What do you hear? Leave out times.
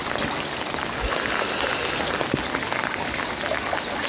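Heavy rain falling steadily, a constant hiss scattered with sharp taps of single drops hitting close by.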